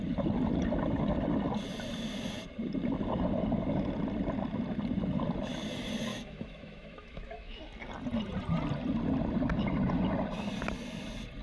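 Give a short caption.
Scuba diver breathing underwater through a regulator: a short hiss on each inhale.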